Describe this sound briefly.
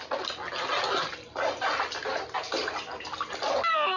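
Water poured from a cup splashing over a baby's hair and into a small plastic bath tub during a hair wash.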